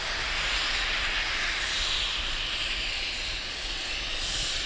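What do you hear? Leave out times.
Steady rushing hiss of a Starship prototype venting propellant on its launch pad during propellant loading, swelling and easing in patches, with a low rumble underneath.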